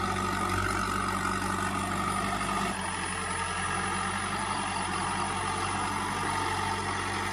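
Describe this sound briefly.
Kirloskar diesel engine of a JCB 3DX backhoe loader running under working load.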